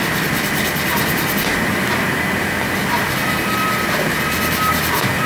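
Fine sandpaper rubbed by hand over a small model-kit part, a faint steady scratching, with one light tick about one and a half seconds in.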